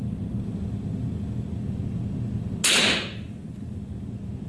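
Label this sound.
rifle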